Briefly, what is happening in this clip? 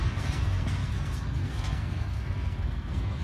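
Freight train cars (boxcars and gondolas) rolling past: a steady low rumble of steel wheels on rail, with wheels clicking and clanking.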